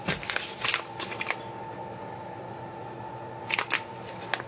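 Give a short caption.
Thin plastic food packaging crinkling and rustling as it is peeled off a block of ground plant-based burger meat.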